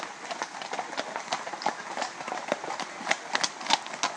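Hoofbeats of several horses trotting past on a leaf-covered dirt track: irregular, overlapping hoof strikes, several a second.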